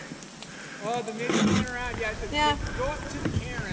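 People's voices talking, too indistinct to make out words, with wind buffeting the microphone. A single sharp thump sounds about one and a half seconds in.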